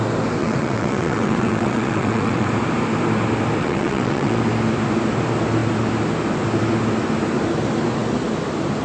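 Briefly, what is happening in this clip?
Cooling and air-circulation fans of a banana ripening chamber running: a steady rush of moving air with a low hum.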